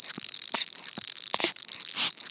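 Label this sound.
baby feeding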